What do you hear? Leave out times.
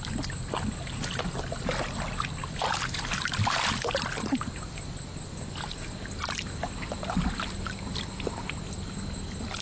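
Hands groping through shallow muddy water for fish, sloshing and splashing.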